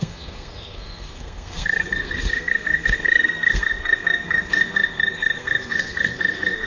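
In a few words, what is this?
bird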